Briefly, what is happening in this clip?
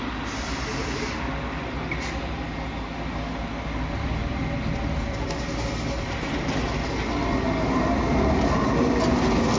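Irisbus trolleybus driving past close by.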